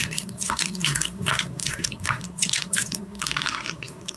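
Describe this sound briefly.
Wooden spoon mixing saucy mapo tofu into rice in a ceramic bowl: a dense run of short, irregular wet squishes and clicks.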